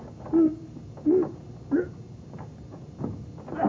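A man's short straining grunts, three of them spaced about two-thirds of a second apart, as he heaves on a stuck wooden shed door, then a louder, rougher burst of sound near the end.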